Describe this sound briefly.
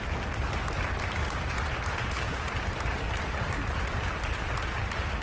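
Applause from many people, orchestra players among them.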